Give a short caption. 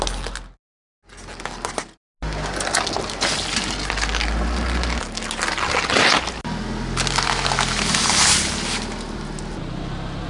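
A car tyre rolling over small plastic objects and crushing them one after another: a series of sharp cracks and crunches of breaking plastic and crinkling foil over a low rumble.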